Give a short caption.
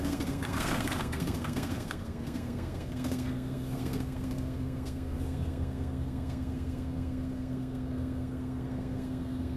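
V8 diesel engine of an Isuzu KC-LV380N city bus, heard from inside the cabin.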